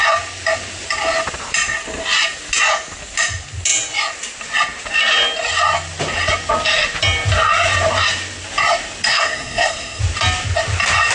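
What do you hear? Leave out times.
A metal spoon scraping and clinking against a cast-iron skillet as diced bell peppers and onions are stirred and sauteed in butter, with a sizzle underneath.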